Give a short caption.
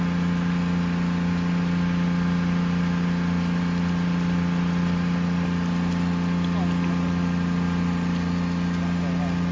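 Shrimp pond aerator motors running with a steady, even low hum.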